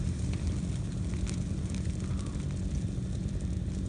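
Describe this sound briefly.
Brush burn pile of green interior live oak branches burning, crackling with many scattered sharp pops over a steady low rumble.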